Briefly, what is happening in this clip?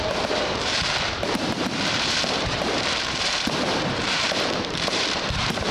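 Fireworks display: aerial shells bursting overhead one after another in quick succession, loud and without a break.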